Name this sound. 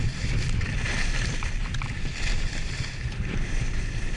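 skis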